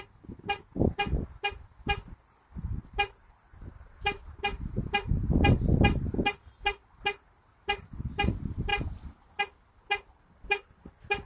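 The horn of a 2015 Chevrolet Cruze pulsing in short repeated honks, about two to three a second, because its car alarm has been set off. A low rumble swells under the honks about four and a half to six seconds in.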